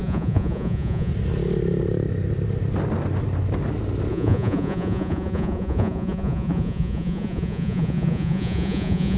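Motorcycle engine running at a steady pace while riding, with wind noise over the microphone.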